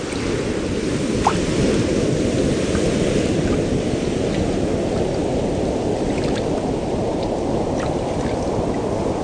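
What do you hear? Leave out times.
Ocean surf washing on a beach.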